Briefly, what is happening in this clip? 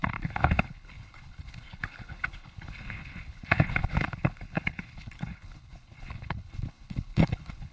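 Lake water splashing and sloshing close to a float tube, with a low rumble and scattered sharp clicks and knocks.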